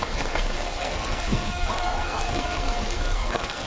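Thick ajvar (roasted-pepper relish) being stirred with a wooden spoon in a large pot over the heat: irregular wet pops and plops from the simmering paste.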